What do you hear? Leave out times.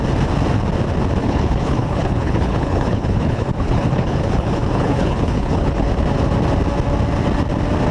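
Motorcycle cruising at steady highway speed, heard from a camera mounted on the bike: a constant rush of wind and road noise with the engine's hum underneath.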